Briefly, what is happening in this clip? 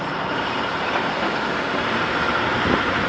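City street traffic noise: a car drives past and a diesel International school bus approaches and pulls in close.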